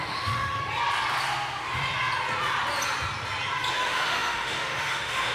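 Volleyball match in a gym: a steady murmur of spectators' voices echoing in the large hall, with a few low thuds of the ball being struck or bouncing on the court.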